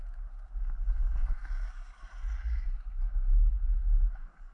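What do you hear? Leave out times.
Wind buffeting the microphone of a moving camera, with the hiss of skis sliding and carving over groomed snow.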